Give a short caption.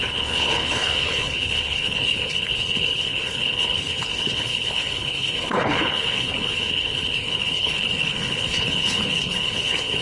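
A sawn board is set down onto a stack of lumber.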